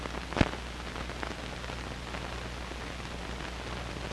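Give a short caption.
Run-out noise of a 16mm film print's optical soundtrack: steady hiss and low hum with faint scattered crackle.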